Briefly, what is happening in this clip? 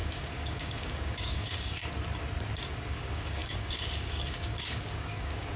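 Puppies playing on a tile floor: scattered light clicks and ticks as a puppy chews a small red plastic toy and paws scrabble on the tiles, over a steady low background rumble.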